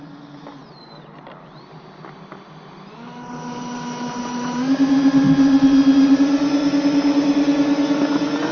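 Electric ducted fans of a large RC model jet running at taxi throttle: a steady, high whine that grows louder from about two and a half seconds in, steps up in pitch about halfway through, and cuts off abruptly near the end.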